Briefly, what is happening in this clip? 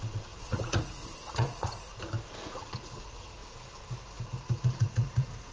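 Spice paste frying in a frying pan on a gas hob, a steady sizzle, with scattered knocks and clicks of utensils and containers being handled.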